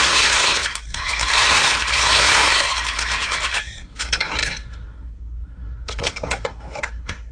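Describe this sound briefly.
Cordless electric ratchet running bolts in on an oil filter housing.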